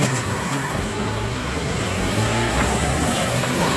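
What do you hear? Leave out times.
Low hum of a motor vehicle engine over steady road traffic noise, the hum shifting slightly in pitch.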